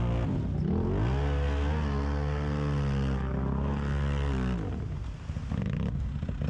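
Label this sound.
engine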